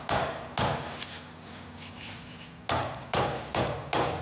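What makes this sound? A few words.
mallet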